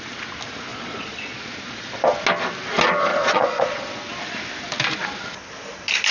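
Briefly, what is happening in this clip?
Metal utensils and steel cookware clinking and clattering: a string of irregular sharp clinks, some with a short metallic ring.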